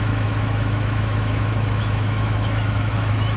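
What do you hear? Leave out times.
2024 GMC Canyon AT4's 2.7-litre turbocharged four-cylinder idling with a steady low hum.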